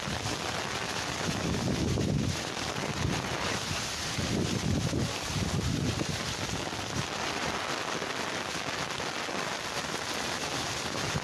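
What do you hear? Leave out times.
Heavy rain falling in a steady hiss during a cyclone.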